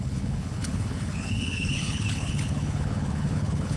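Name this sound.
engine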